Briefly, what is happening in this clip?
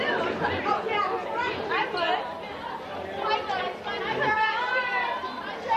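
Chatter of many teenagers talking at once as they walk through a crowded school hallway, with overlapping voices and no single speaker standing out.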